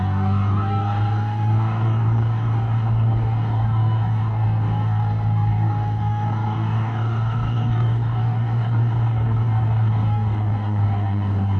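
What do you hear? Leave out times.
Suzuki Bandit 1200's inline-four engine under way, rising in pitch as it accelerates.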